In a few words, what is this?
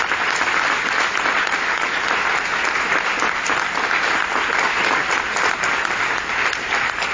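applause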